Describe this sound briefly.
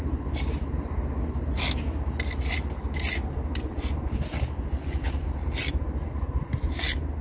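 Steel brick jointer scraping along fresh mortar joints as the joints are tooled.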